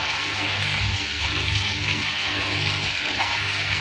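Sugar syrup simmering in a pan on a lit gas stove: a faint, steady bubbling hiss over a low hum.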